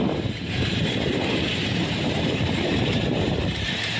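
Motorcycles running as they ride along together, a steady engine and road rumble.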